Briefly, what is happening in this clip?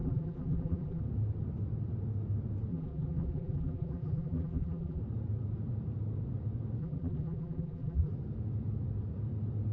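Steady low cabin rumble inside an Airbus A350-900 in flight on approach, the airflow and engine noise heard at a window seat.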